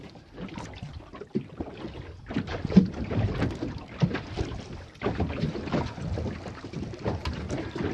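Irregular knocks and rustles of a fish being unhooked and laid on a plastic cooler lid aboard a small boat, over steady wind and water noise. A sharp knock about two and a half seconds in is the loudest.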